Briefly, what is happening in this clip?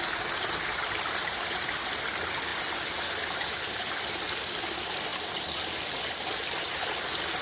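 Small shallow creek trickling steadily over stones, with a few brief faint high chirps.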